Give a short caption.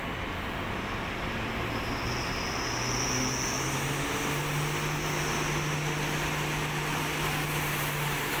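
Heavy diesel engine of a tractor-trailer loaded with steel reinforcing bars, running under load as the truck drives onto the ro-ro ship's deck and comes close.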